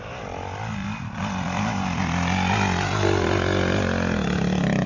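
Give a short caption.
Dirt bike engines revving up and down as they ride, the pitch rising and falling with the throttle.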